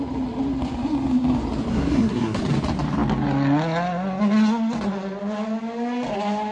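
A World Rally Car's engine at full throttle, its note climbing through the gears. There is a sharp crack at each of two upshifts about a second apart, and the sound drops away near the end as the car pulls off.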